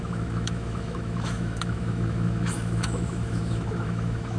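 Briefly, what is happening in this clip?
Electric trolling motor on a bass boat humming steadily.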